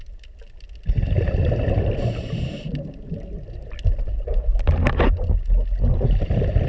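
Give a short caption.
A diver's exhaled breath bubbling out, heard underwater.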